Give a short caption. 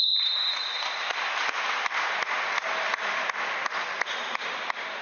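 A short high whistle blast.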